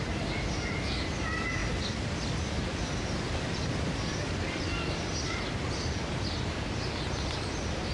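Small birds chirping over and over above a steady low rumble of outdoor noise, with a few thin whistled notes about a half to one and a half seconds in.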